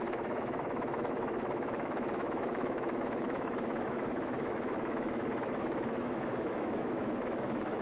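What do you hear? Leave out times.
Helicopter hovering close overhead with a sling load, its rotor and turbine making a loud, steady beating drone.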